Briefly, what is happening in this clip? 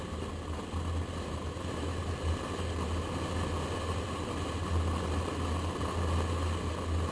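Steady wind rumble and tyre and road noise from a moving car, picked up by an action camera mounted outside the car beside the door mirror.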